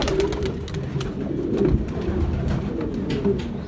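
Domestic pigeons cooing, a low wavering sound that keeps on, with scattered light clicks and taps.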